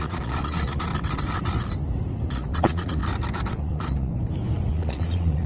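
Wind on the microphone: a steady low rumble with fine crackling.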